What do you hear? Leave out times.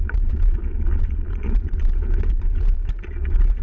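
Mountain bike ridden fast along a dirt singletrack, recorded on a GoPro: a loud, constant rumble of wind buffeting the microphone, with tyre noise and frequent small clicks and rattles from the bike.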